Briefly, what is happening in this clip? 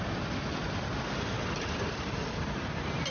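Steady low rumble of street traffic, with a few sharp clicks scattered through it.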